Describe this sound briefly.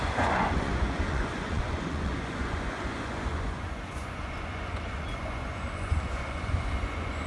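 Electric suburban trains on the track.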